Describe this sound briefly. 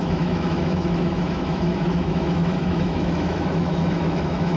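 Profilo Premium-9 front-loading washing machine in its final spin with an unbalanced load: a steady motor hum over a deep drum rumble.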